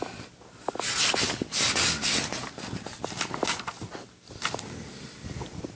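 Paper rustling and light handling knocks as the pages of a spiral-bound notebook are turned, in short scattered bursts.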